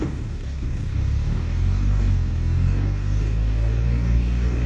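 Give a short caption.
Four-wheel-drive vehicle's engine running steadily at low speed over a rough grassy track.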